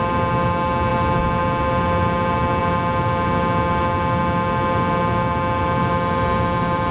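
Rear-mounted Pratt & Whitney Canada PW306 turbofans of a Cessna Citation Sovereign at climb thrust just after takeoff, heard inside the cabin: a steady whine of several held tones over a loud rushing rumble.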